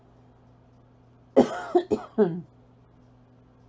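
A woman coughing: a quick run of three or four coughs lasting about a second, starting about one and a half seconds in.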